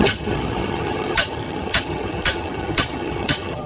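Hammer blows on red-hot steel bar resting on a steel block anvil, forging the flattened end of a pry bar: six sharp strikes, most about half a second apart.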